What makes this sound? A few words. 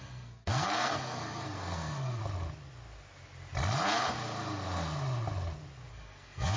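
car exhaust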